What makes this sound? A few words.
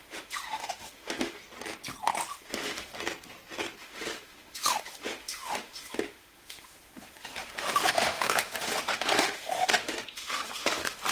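ice chewing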